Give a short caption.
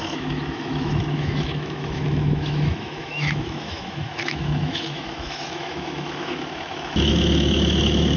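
Tata Super Ace pickup's diesel engine idling steadily.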